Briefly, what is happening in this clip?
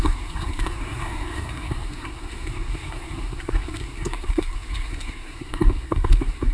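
Mountain bike rolling fast down a dirt trail: a steady rumble of tyres on dirt and wind on the microphone, broken by several louder bursts of rattling and clatter as the bike goes over rough ground.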